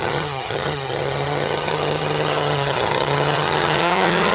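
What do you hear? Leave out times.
Two-stroke chainsaw running and being revved.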